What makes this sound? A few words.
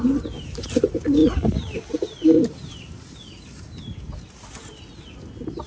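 pigeon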